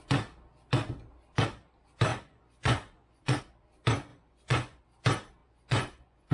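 An orange mallet strikes the yoke of a double cardan driveshaft joint clamped in a vise, about eleven even blows a little more than half a second apart, each a sharp knock with a short ring. The blows drive a joint part into place during reassembly.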